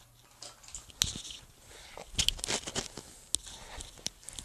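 Irregular rustling and scraping with several sharp clicks: handling noise of a microphone snagged on a small toy truck being tugged at.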